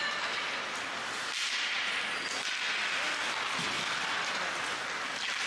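Ice hockey play in an arena: skate blades scraping and carving on the ice, with several sudden sharp cracks of sticks on the puck.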